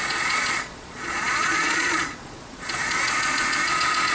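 Electric drive motor and metal transmission gearbox of a 1/14 RC hydraulic wheel loader whining as its raised wheels are driven in the air. It runs in three short spurts; the middle one rises and then falls in pitch, and the others carry a light rapid ticking.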